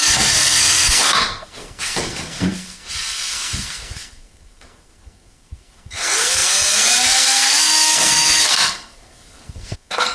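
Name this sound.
cordless drill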